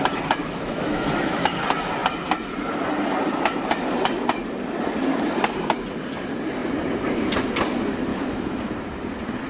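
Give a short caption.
Passenger coaches of a steam-hauled train rolling past close by, the wheels clicking over the rail joints.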